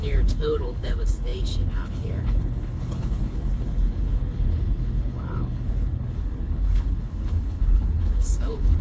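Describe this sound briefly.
Steady low road and engine rumble inside a moving minivan's cabin, with a few short knocks and rattles over the rough road.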